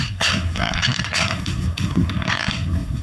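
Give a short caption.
Craft materials handled on a work surface.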